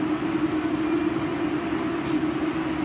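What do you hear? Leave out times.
MBTA Red Line subway train running: a steady rumble with a constant hum.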